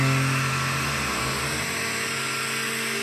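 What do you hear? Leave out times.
Electric kitchen blender motor running steadily, its pitch stepping to a different level a couple of times as the speed changes.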